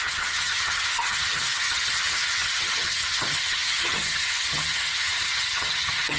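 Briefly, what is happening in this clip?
Water poured into a hot pan of oil and spice-coated baby potatoes, sizzling loudly and steadily, with a wooden spatula scraping the pan in repeated strokes as it is stirred.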